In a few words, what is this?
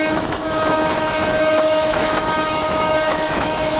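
train horn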